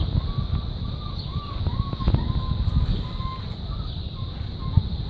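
Wind buffeting the microphone, with a faint run of about ten short, evenly spaced high calls that fade away over about four seconds.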